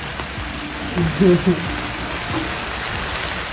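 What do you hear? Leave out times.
Fried rice with shrimp and pineapple sizzling steadily in a frying pan on the stove, with a few faint clicks.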